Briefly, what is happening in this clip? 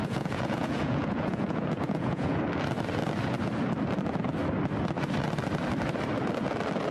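Aerial firework shells bursting in a dense, unbroken barrage. The bangs run together into one continuous rumble that stays loud and even, with no pauses between them.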